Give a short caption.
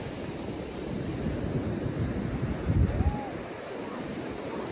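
Ocean surf washing onto the beach as a steady rushing noise, with wind on the microphone.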